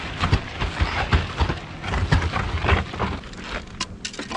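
Footsteps walking over the shore, about two steps a second, each a short thump with a crunch.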